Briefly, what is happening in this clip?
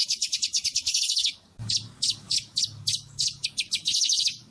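Songbird singing fast rolling trills.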